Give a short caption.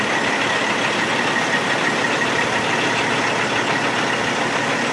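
Diesel engine of a 2006 Freightliner FLD120 dump truck, a 475-horsepower Caterpillar, running steadily while the hydraulic hoist raises the dump box.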